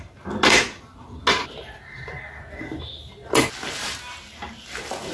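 Office chair parts being handled: several sharp knocks of the plastic and metal seat assembly against each other and the floor, then a brief rustle as the seat is turned over on bubble wrap.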